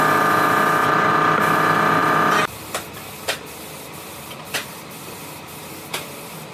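A machine runs with a steady, many-toned hum and stops suddenly about two and a half seconds in. About five light, scattered knocks follow.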